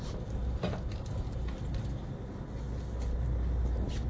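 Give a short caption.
Sport-fishing boat's engine running with a heavy, steady low rumble and a faint whine. Scattered knocks and clicks sound from the boat deck.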